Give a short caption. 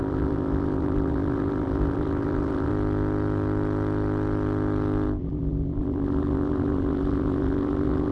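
Royal Enfield Interceptor 650's 648 cc parallel-twin engine and exhaust heard onboard while riding at a steady cruise.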